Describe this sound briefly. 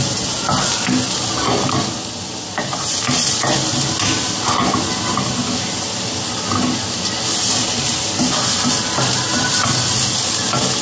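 Chopped onion and minced garlic frying in olive oil in a nonstick wok, stirred with a wooden spoon.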